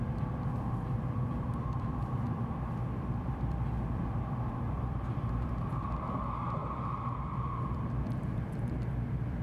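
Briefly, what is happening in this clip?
Steady low rumble of a JR Central N700A Shinkansen train running at speed, heard inside the passenger cabin.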